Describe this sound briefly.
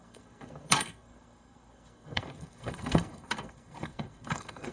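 Rummaging through a plastic bin of cables and salvaged electrical parts.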